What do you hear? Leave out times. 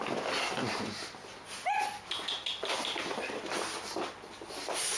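Small dogs, a chihuahua–Jack Russell terrier cross and pugs, play-fighting on carpet: irregular scuffling and dog vocalising.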